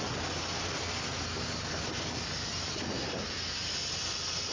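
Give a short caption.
Cartoning and case-packing line running, with a Combi case erector and sealer and conveyors making a steady mechanical rattle and air hiss, and scattered knocks from cartons and cases.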